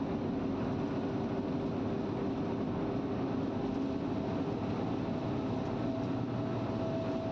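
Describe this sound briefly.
Steady engine drone and road noise of a vehicle travelling at highway speed, heard from on board.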